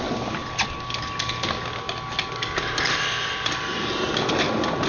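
Scattered light clicks and clatters as someone comes in through a back door and pushes past vertical blinds, over a faint steady hum. A sudden loud thump comes right at the end.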